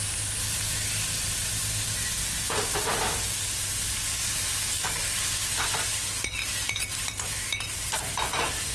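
Ackee and onions sizzling steadily in hot oil in a stainless steel skillet, with a little water just added. From about six and a half seconds in, a metal cooking spoon clicks and taps sharply against the pan and plate as diced sweet pepper is scraped in and stirred.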